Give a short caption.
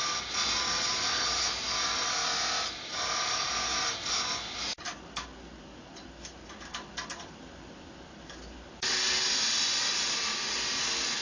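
Pinnacle wood lathe running while the spinning pepper-mill blank is cut and bored: a steady hissing scrape of tool and drill bit in the wood.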